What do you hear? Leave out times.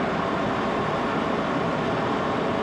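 1941 Axelson 14x30 gearhead engine lathe running steadily with a steel shaft turning between chuck and tailstock: an even, continuous mechanical run with a faint steady whine in it.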